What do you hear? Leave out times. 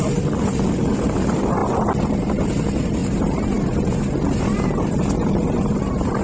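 Motorboat engine running steadily under way, a constant low hum, with water rushing and splashing at the hull and wind on the microphone.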